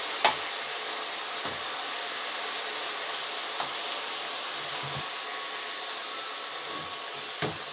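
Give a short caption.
Salmon and scallions sizzling steadily in teriyaki sauce in a nonstick wok over low heat.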